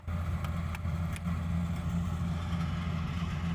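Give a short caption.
Kubota combine rice harvester's diesel engine running steadily as the machine cuts rice.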